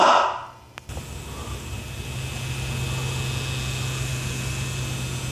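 A person's voice trailing off in a drawn-out sound that falls in pitch, then a click, and about five seconds of a faint, steady low hum.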